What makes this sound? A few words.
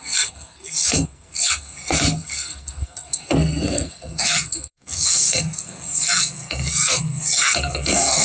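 spatula scraping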